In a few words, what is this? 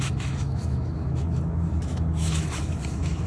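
paper pages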